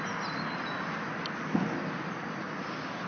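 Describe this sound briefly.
Birds chirping and calling over a steady background of outdoor noise.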